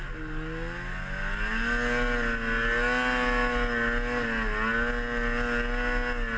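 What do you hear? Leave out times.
Polaris IQ snowmobile engine held at high revs with a steady high whine that wavers slightly.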